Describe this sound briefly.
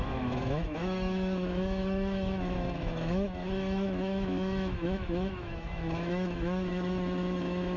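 Kawasaki KX125's 125 cc single-cylinder two-stroke engine, loud and close, revving up hard and dropping back again and again as the rider shifts gears and rolls on and off the throttle.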